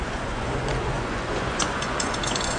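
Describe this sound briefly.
City street background.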